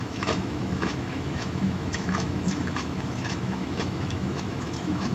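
Close-up chewing of rice and egg curry: soft, wet mouth smacks and clicks several times a second, mixed with fingers squishing rice and curry on a plastic plate.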